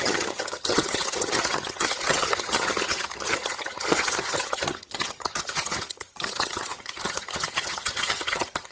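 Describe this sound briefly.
Thin plastic slime packet crinkling and rustling as hands squeeze and knead the slime inside it and pull it out, with a couple of short pauses.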